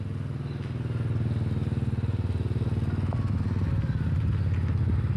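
A small engine running and growing steadily louder, as if approaching.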